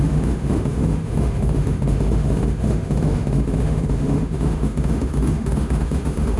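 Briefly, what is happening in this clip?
Carbureted V8 of a modified race car idling loud and steady, with a deep low rumble, just after a cold start out of storage.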